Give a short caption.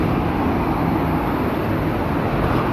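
Steady city road traffic: trucks, buses, taxis and cars passing on a multi-lane road, their diesel engines and tyres blending into one continuous noise.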